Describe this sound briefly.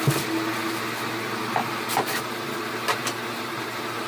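A few light clicks and knocks from the helmet and braid being handled, over a steady faint hiss.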